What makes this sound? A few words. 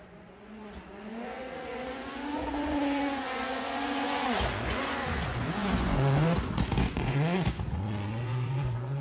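rally car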